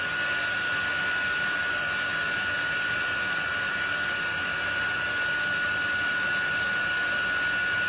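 Handheld embossing heat gun blowing steadily: an even fan hiss with a constant high motor whine, heating and melting white embossing powder.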